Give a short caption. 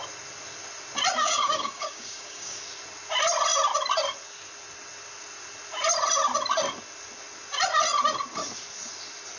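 Wild turkey tom gobbling repeatedly.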